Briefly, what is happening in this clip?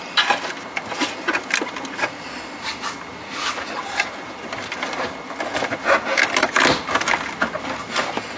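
Scattered plastic clicks, knocks and rustling as gloved hands work the back of a BMW E36 M3 tail light, prying at its electrical connectors and housing.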